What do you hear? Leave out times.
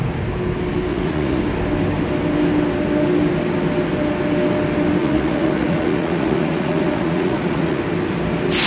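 H-Bahn suspension railway car running and slowing into a station, heard from inside.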